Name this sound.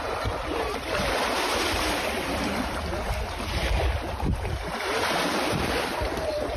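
waves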